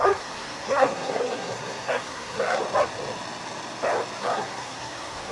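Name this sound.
dog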